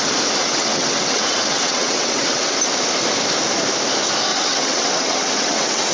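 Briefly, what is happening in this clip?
A 2WD farm tractor's diesel engine running steadily as it works a front-loader grabber bucket, heard as an even, unbroken drone.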